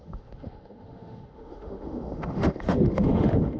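Shorebreak wave breaking over a GoPro held at water level: the water noise builds, a sharp crash comes a little under three seconds in, then loud churning whitewater as the camera is tumbled and goes under.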